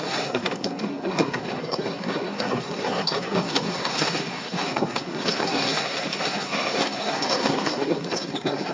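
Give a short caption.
Sailboat sheet winch being cranked with a winch handle, its pawls ratcheting in a rapid, continuous clatter as the sheet is trimmed in.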